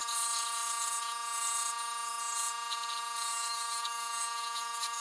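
Benchtop scroll saw running and cutting a thin wooden stencil blank: a steady electric buzz with the hiss of the reciprocating blade through the wood.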